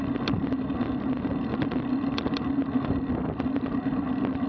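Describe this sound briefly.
Riding noise of a road bicycle picked up by the rider's camera: a steady hum over rushing noise.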